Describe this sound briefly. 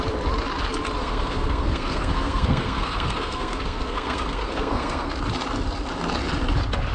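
Mountain e-bike riding on a dirt singletrack: wind buffeting the microphone and tyres rolling over the trail.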